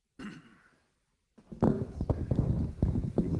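A man's breath and sigh close on a podium microphone, with a sharp bump about one and a half seconds in and then a run of small knocks and rustles from the microphone and lectern being handled.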